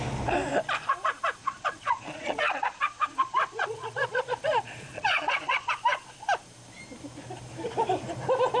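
People laughing hysterically in rapid, high-pitched bursts, with a short lull about six and a half seconds in.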